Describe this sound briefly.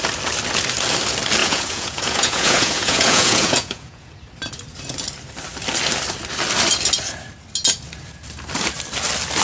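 A plastic mailer bag crinkling and rustling as it is opened and rummaged through.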